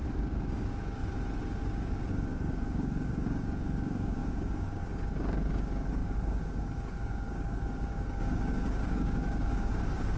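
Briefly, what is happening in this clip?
Helicopter engine and rotor noise heard from on board: a steady low rumble with a constant high whine over it, jumping in level at a few abrupt cuts.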